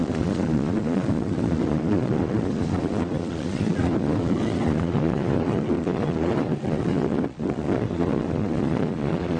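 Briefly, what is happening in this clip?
Wind buffeting the microphone: a dense, steady low rumble.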